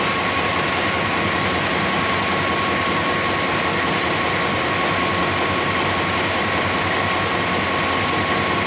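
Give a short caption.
Diesel-electric locomotive idling: a steady engine rumble with a constant high whine over it, unchanging throughout.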